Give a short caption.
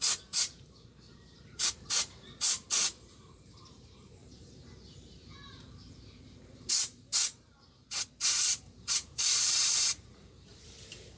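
Aerosol cleaner sprayed through a thin extension straw into a motorcycle throttle body in short hissing bursts: about nine quick squirts, a pause.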